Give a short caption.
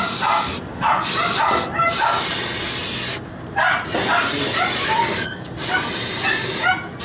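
Aerosol brake cleaner hissing out of the can in a series of long sprays broken by short pauses, washing leaked clutch fluid off the transmission case. Short pitched sounds come and go over the hiss.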